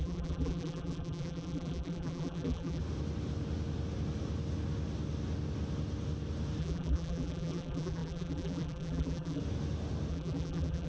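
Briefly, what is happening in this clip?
Steady, unchanging low machinery drone with a constant hum.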